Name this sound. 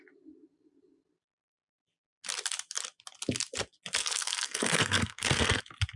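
plastic bag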